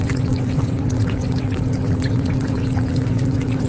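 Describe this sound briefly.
Yorkshire Terrier puppies eating from a stainless steel bowl: a steady run of small crunching and clicking sounds, over a constant low hum.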